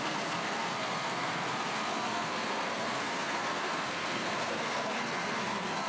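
Heavy rain pouring down in a thunderstorm downpour, a steady, even hiss.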